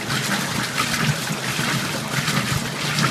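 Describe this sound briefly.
Old Magic Chef top-load washer agitating a tub of water and clothes: steady sloshing and churning of water around the agitator, over a steady low hum from the machine.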